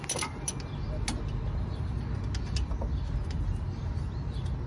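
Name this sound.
ratchet wrench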